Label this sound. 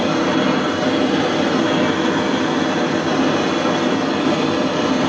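blowtorch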